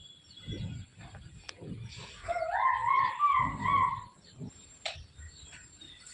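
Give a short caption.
Birds calling.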